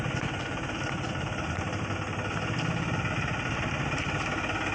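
Engine running steadily with a fast, even low pulse and a few light ticks.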